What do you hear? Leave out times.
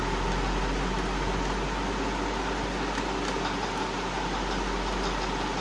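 Steady room hum and hiss, with a low rumble swelling through most of the stretch and a few faint clicks.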